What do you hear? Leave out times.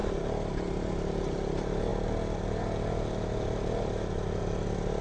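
Motorcycle engine running under way on a rough off-road track.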